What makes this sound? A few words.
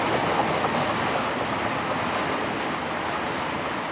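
freight train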